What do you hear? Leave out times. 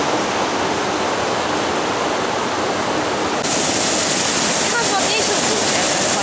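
Steady rush of water pouring over a low stepped river weir, an even hiss of falling water.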